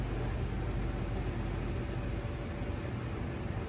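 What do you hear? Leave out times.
Kawasaki & Nippon Sharyo C751B train standing at a platform.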